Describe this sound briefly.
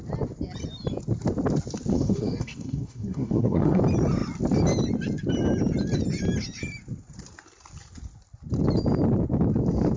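Wings of a large mixed flock of feral pigeons and gulls flapping in repeated surges as the birds take off and land around scattered feed, with scattered high bird calls over the top.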